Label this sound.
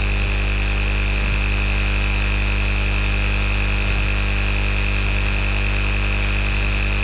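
electrical hum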